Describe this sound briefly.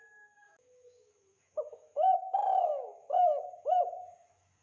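Spotted dove cooing.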